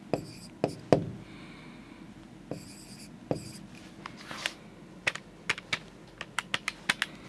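Marker pen writing numbers on a whiteboard: sharp taps of the tip and short scratchy strokes, the taps coming quicker and closer together in the second half.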